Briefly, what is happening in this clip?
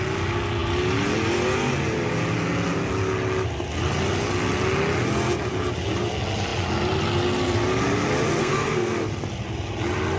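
Demolition-derby pickup truck engines revving hard under load, their pitch repeatedly rising and falling as the trucks push against each other in deep mud.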